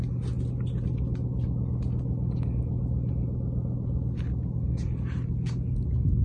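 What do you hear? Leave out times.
A boat engine running steadily, a low even drone, with scattered light clicks over it.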